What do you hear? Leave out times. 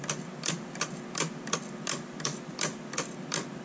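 A 3D-printed plastic tourbillon clock movement ticking.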